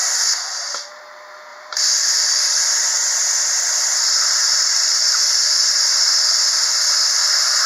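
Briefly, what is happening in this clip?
Cutting torch cutting through the steel plate that held a trailer jack.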